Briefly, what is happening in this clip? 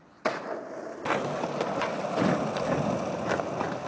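Skateboard wheels rolling over concrete and asphalt, with about four loud, sharp clacks of the board popping and hitting the ground.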